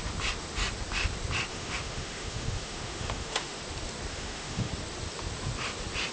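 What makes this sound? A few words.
bee smoker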